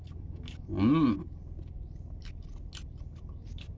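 Close-up mouth sounds of a person eating red grapes: wet chewing with scattered short lip and tongue clicks, and a brief voiced sound about a second in.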